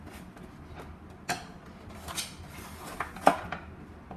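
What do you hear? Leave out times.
Phillips screwdriver driving screws into a ceiling fan's metal blade holder, with irregular small clicks and clinks of metal and plastic parts being handled.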